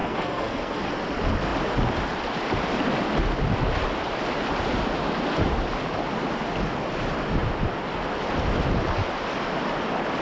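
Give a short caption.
Continuous rushing of river whitewater rapids heard from a kayak, with paddle splashes and low buffeting on the microphone.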